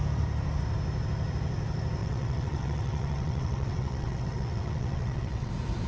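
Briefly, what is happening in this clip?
Peterbilt semi truck's diesel engine heard from inside the cab.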